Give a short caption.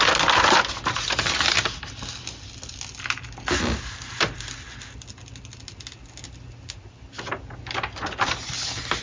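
Clear plastic protective film on a diamond painting canvas crinkling and peeling off the adhesive, with hands rustling over the canvas. It comes in irregular bursts of crackling.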